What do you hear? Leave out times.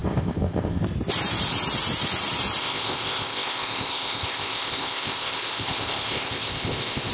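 Compressed air hissing hard from a blow gun in two long blasts.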